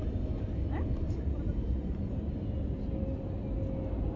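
Airliner cabin noise on the ground after landing: a steady low rumble of engines and wheels rolling along the runway, heard from inside the cabin.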